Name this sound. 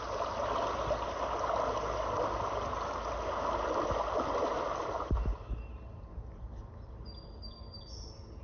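river water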